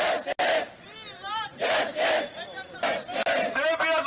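Crowd of protesters shouting slogans: a single voice calls out and the crowd shouts back together, in loud alternating bursts.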